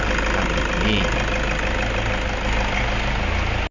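Toyota Fortuner's diesel engine idling with the bonnet open, a steady clattering run heard close to the engine bay. It cuts off suddenly just before the end.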